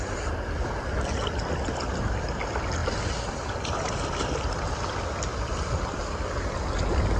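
Steady rush of silty river water and wind as a canoe glides down the South Nahanni River, with a faint continuous hiss of silt brushing against the hull.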